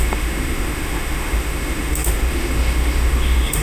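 Three computer mouse clicks: one at the start, one a little after two seconds and one near the end. The last two are each a quick double snap. Under them is a faint, steady low hum.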